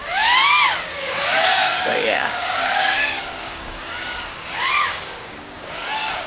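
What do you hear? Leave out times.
Electric motors and props of a 5-inch FPV quadcopter, mounted upside down as a pusher, whining in flight.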